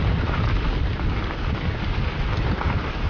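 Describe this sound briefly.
Wind buffeting the microphone of a mountain bike mounted camera, over the crunch of tyres rolling on loose gravel and small rattles from the bike.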